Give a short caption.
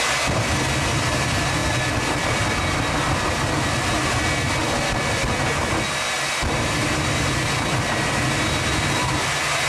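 Jet engine of a jet-powered pickup truck.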